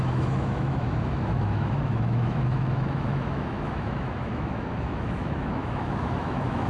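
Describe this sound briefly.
City street traffic: cars passing with a steady wash of tyre and engine noise.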